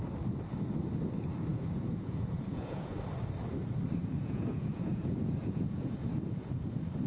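Steady low rumble of wind buffeting the microphone of a camera on a moving motorcycle, mixed with the bike's engine and road noise.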